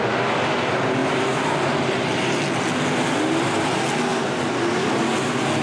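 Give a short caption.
A field of IMCA sport modified dirt-track race cars racing together, many V8 engines running hard at once, their pitches rising and falling as the cars accelerate down the straights and lift for the turns.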